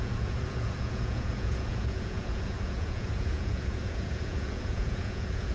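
A car engine idling, a steady low rumble with no change.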